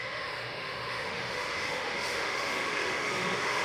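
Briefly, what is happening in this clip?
Massey Ferguson 385 tractor's diesel engine running steadily under load as it pulls a heavy disc harrow. It grows louder as the tractor passes close.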